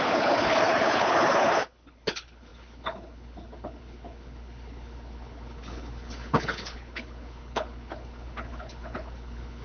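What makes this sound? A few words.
wood handling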